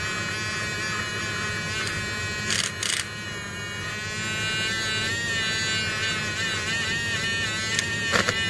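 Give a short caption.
Small battery-powered Badger Paint Mixer running with its shaft in a glass jar of paint: a buzzing motor whine whose pitch wavers.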